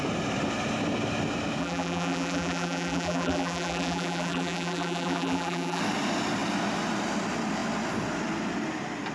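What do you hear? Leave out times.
JCB 3DX backhoe loader's diesel engine running steadily under load as the front bucket pushes and levels soil.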